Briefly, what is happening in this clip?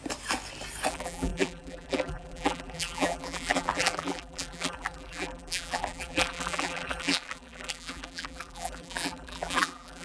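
Hard frozen ice being chewed and crunched between the teeth: a rapid, irregular run of sharp cracks and crunches.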